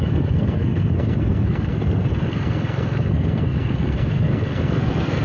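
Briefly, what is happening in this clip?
A vehicle on the move, its engine running under a steady rush of wind on the microphone.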